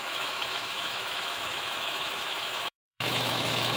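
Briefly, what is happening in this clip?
Seasoned chicken legs sizzling as they fry in oil in a skillet, with a few sharp clicks of tongs against the pan as the pieces are turned.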